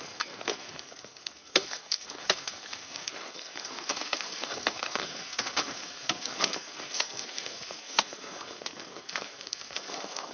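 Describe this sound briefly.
Ice axe picks and crampon points striking the ice of a frozen waterfall.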